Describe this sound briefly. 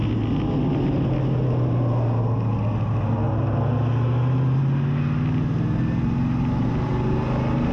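Pure stock V8 dirt-track race car's engine heard on board at racing speed, its pitch swinging up and down as the throttle comes on and off around the track.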